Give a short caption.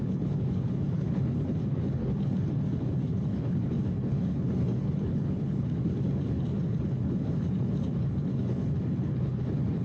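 Steady cabin noise of an Embraer E170 airliner climbing after takeoff: the deep, even drone of its General Electric CF34 turbofans and the rush of air past the fuselage, heard from a window seat.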